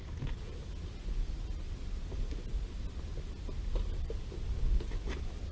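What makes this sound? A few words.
handling noise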